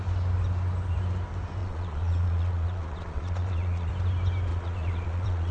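Footsteps of a person and dog walking on a paved road, with birds chirping in the background over a steady low hum.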